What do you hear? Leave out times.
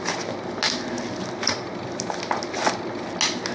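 Hands kneading, folding and squeezing slime mixed with clay, giving irregular sticky pops and crackles.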